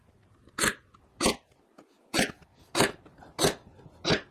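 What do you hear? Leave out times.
Ryobi AirStrike cordless brad nailer firing brads one after another into quarter-inch plywood underlayment for a drawer bottom.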